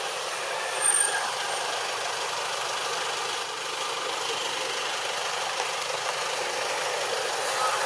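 Steady outdoor background noise, an even hiss, with a brief louder sound a little over half a second in.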